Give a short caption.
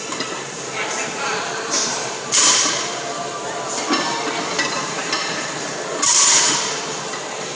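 Loaded barbell set down on the gym floor after each deadlift rep.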